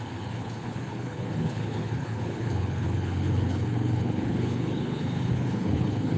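Low rumble of passing vehicle traffic, swelling over a few seconds and easing off near the end.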